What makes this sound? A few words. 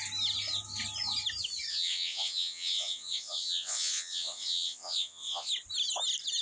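chicken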